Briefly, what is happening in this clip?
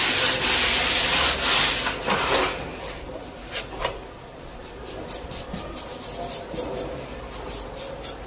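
A hand and cloth rubbing over old red terracotta hexagonal floor tiles (tomettes), wiping them clean.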